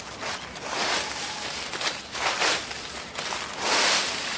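Footsteps through a thick layer of dry fallen leaves, the leaves rustling with each step, about one step a second.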